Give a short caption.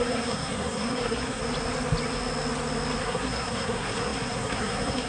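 Honeybees buzzing in a steady hum as they forage on corn tassels.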